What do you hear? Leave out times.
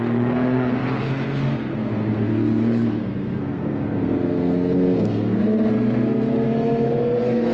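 Racing car engine accelerating through the gears.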